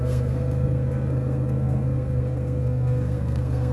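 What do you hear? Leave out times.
Chrysler PT Cruiser engine idling steadily just after starting, with a faint steady tone over the idle.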